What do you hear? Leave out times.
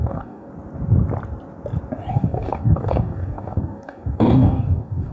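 Close-miked eating sounds from fish head soup: chewing, lip smacks and wet mouth clicks.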